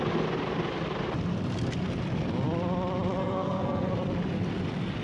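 Automatic car-wash water jets drumming and hissing on the car's roof and windows, heard from inside the cabin over a steady low hum, until the spray cuts off suddenly near the end. A brief wavering hum sounds in the middle.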